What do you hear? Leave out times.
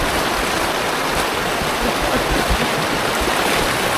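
Shallow rocky stream running over stones: a steady rush of flowing water.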